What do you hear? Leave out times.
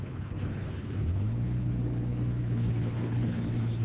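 Loud, rough car exhaust rumble while driving.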